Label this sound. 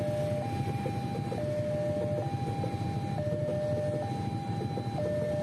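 level crossing alarm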